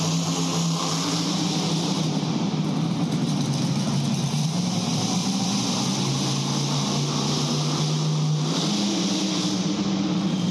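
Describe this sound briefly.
Monster truck engine running loud.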